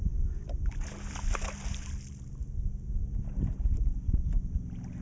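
Water splashing and sloshing around a bass boat over a low steady hum, with a louder splash lasting about a second, starting about a second in.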